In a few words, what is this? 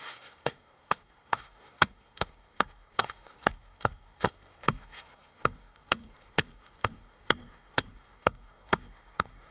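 hatchet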